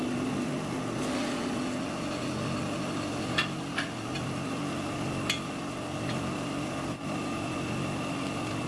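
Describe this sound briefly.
Steady mechanical hum of a hydraulic press's motor-driven pump running.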